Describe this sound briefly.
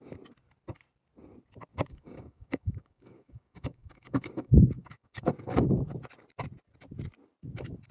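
Close handling noise of power-tool internals: irregular small clicks, taps and scrapes of plastic parts and wires, with a blade scraping at a wire. The busiest, loudest stretch.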